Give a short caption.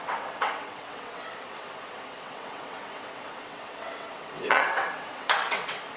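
Crockery clinking and knocking on a countertop while eggs are broken into a ceramic cup and tipped into a plastic mixing bowl.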